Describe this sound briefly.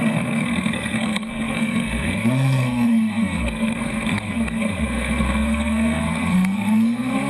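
Honda CBR sportbike's inline-four engine from an onboard camera: running at a standstill.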